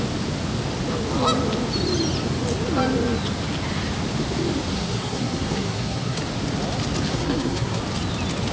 Soundscapes > Nature
BIRDMisc Pigeons-Goose-Gulls-Parakeets-Park Ambience GILLE DüSSELDORF Zoom H3VR 2025-11-27 Binaural
Ambisonics Field Recording converted to Binaural. Information about Microphone and Recording Location in the title.
ambisonics, spatial, binaural, birds, 3D